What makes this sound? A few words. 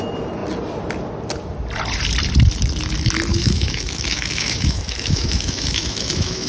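water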